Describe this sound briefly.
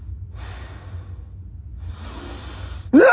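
A man breathing heavily and anxiously, three long audible breaths.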